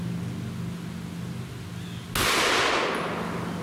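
A single 9mm pistol shot from a Ruger SR9C compact handgun, fired with a handloaded round, a little over two seconds in; the sharp report trails off over about a second.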